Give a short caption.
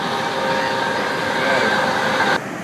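Helicopter flying overhead.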